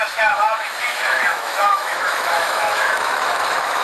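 Radio-controlled model airplane's engines running steadily as the model touches down and rolls along the runway, with a man talking over it in the first couple of seconds.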